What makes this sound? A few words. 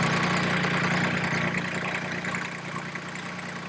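tractor engine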